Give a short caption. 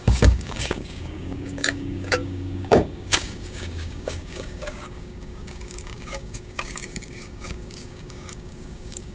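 Trading card box and hard plastic card cases handled on a table: a few sharp clicks and knocks.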